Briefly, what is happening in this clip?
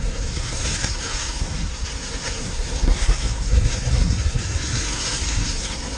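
Mountain bike rolling fast along a dirt trail covered in dry fallen leaves: tyre and ride noise with the bike rattling over the ground, and wind rumbling on the microphone.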